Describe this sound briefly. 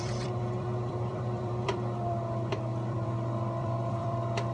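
Electric potter's wheel running: a steady low motor hum with a whine that steps down and up in pitch several times.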